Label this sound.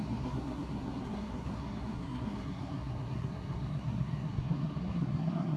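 car engine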